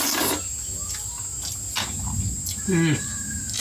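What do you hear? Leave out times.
A person eating watered rice (pakhal) by hand.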